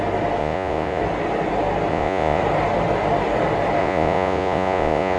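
Portable gas canister stove burner running with a steady hiss under a small saucepan.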